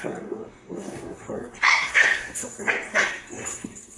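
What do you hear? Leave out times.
Dog barking and yipping.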